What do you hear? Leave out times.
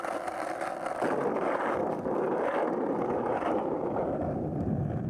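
Skateboard wheels rolling steadily over pavement.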